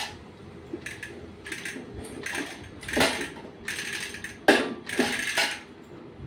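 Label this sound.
bowls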